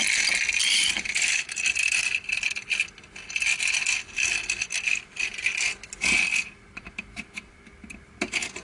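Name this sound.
puzzle pieces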